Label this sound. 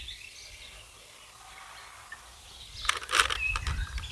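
birds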